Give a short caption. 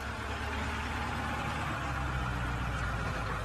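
Pickup truck with a front-mounted snowplow blade, its engine running steadily as it plows snow, with a steady hiss over the low engine sound.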